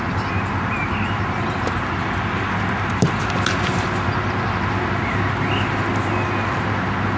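Two sharp thuds about half a second apart, about two and a half seconds in: a football shot at the goalkeeper and the ball being stopped as he dives. A steady outdoor background runs underneath, with faint bird chirps.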